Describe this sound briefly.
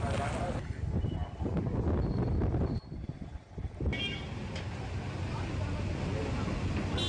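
Road traffic with a steady low engine rumble and vehicle horns honking.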